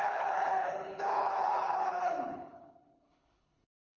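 A man yelling into a hand-held microphone in two long, loud shouts, the second fading away to silence near the end.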